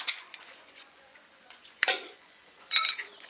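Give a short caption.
Sharp clicks and clinks of eggs being cracked against steel tumblers, one after another.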